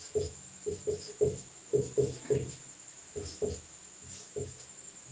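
Marker pen writing on a whiteboard: a string of short, faint strokes, a few a second, as letters and subscripts are drawn.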